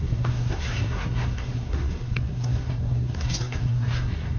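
Scattered rustles and light knocks of someone shifting on a bed and handling things, over a steady low hum.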